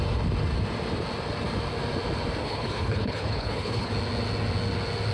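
New Holland CX8080 straw-walker combine harvester running steadily while cutting, a continuous machine drone with a low hum underneath.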